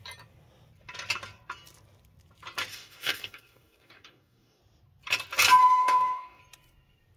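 Metal clinking and clanking as a tractor's lower link arm and pin are worked into a stiff latching hitch bracket: a few short rattles, then one loud clank about five and a half seconds in that rings briefly.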